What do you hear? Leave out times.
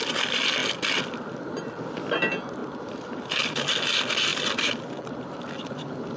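Plastic ramen wrapper and seasoning packets crinkling and tearing open in irregular bursts.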